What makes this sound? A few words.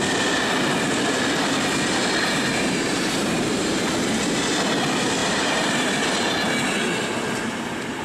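freight train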